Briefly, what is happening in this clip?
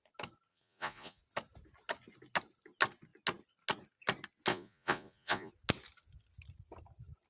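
Small hand axe chopping into a dry, hollow log.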